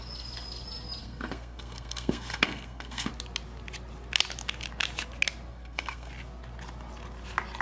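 Plastic packaging crinkling and cardboard being handled during a phone unboxing, as a USB cable in its plastic bag and the box insert are picked up and set down. The crackles and light clicks come in irregular bursts from about two seconds in.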